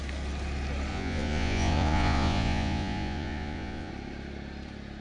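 A motor vehicle passing by on the road: its engine grows louder to a peak about two seconds in, then fades away.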